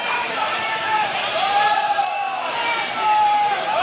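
Large crowd's voices shouting and calling over one another, loud and continuous.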